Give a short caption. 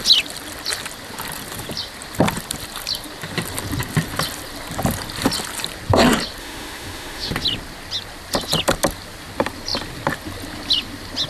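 Knife cutting raw pork belly on a wooden board and hands working marinade into the meat: scattered short knocks and handling sounds. Birds chirp again and again in the background, short high calls that fall in pitch.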